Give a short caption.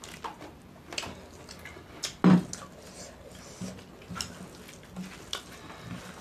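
Close-miked sounds of eating rice and dal by hand: fingers squishing and mixing rice on a plate, wet chewing and lip smacking as a stream of small clicks.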